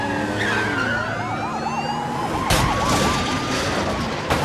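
Film action-chase sound mix: an emergency-vehicle siren yelps in a fast up-and-down cycle over the running engine of a vehicle. There is a sudden loud burst about two seconds in.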